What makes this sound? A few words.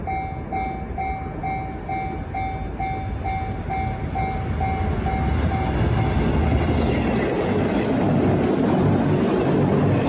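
train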